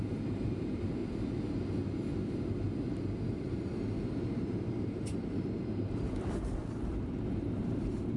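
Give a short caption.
Steady low rumble of a Boeing 737-800 jet airliner's engines and airflow, heard inside the cabin as the flight comes in to land.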